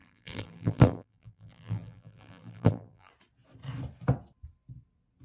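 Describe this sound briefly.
Tabletop handling sounds: knocks and scrapes of a paper ice-cream tub and its lid, and a metal spoon scraping and scooping firm ice cream out of the tub, in short irregular strokes.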